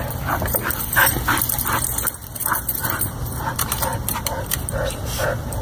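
A dog whining and yipping in short sounds repeating about three times a second.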